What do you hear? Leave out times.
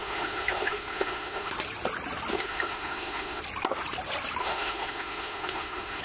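Shallow stream trickling steadily over rocks, with a few sharp knocks of a cleaver chopping fish on a wooden board.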